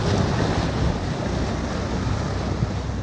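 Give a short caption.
Muddy river water rushing and splashing past an inflatable raft's pontoons as it runs small rapids, with wind buffeting the microphone.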